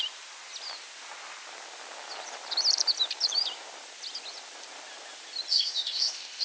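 Tawny pipit singing: short bursts of quick, high chirping notes repeated every few seconds over a steady background hiss.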